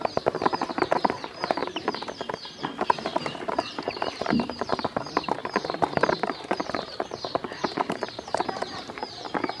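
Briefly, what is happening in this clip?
A group of ducklings pecking and dabbling in a plastic basin: rapid, constant clicking and tapping of bills against the plastic, with many high peeping calls throughout.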